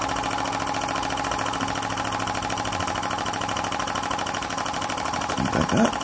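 Graham Industries VR1A double-acting model steam engine running steadily and fast on live steam, its rapid exhaust beats blending with the whirr of the belt-driven Baker fan it is driving, which puts a good load on the engine. A brief louder rising-and-falling sound comes near the end.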